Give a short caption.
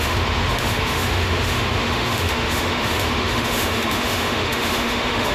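A steady hum and hiss runs under faint rubbing and handling as a paper tissue wipes flux residue off the circuit board of an instrument cluster.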